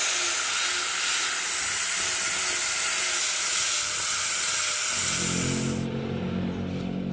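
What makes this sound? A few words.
hand saw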